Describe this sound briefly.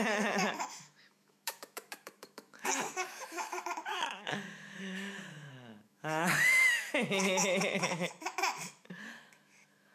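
An 8½-month-old baby laughing hard in about four bouts with short breaks between, each a run of bubbly, pitched giggles.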